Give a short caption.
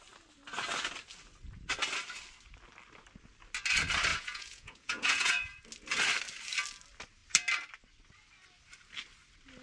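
Steel shovel blade scraping and striking into rocky rubble and gravel, an uneven run of sharp scrapes and clinks of stone.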